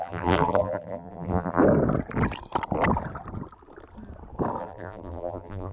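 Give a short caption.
Muffled water noise picked up by a camera held underwater.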